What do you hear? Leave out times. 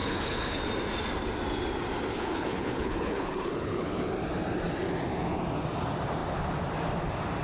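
McDonnell Douglas MD-82 airliner's rear-mounted Pratt & Whitney JT8D turbofans flying past on approach.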